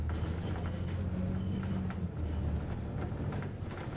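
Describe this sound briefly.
Inside a moving bus: the engine's drone and road noise, with the body and fittings rattling and a faint whine that rises and falls as the bus changes speed.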